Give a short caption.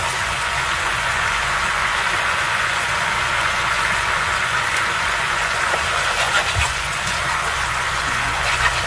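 Beef broth sizzling and bubbling in a pan as it boils down into a thick sauce, a steady crackle.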